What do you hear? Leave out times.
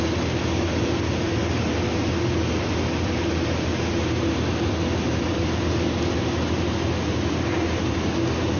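Pancake batter cooking in a nonstick frying pan, over a steady low hum.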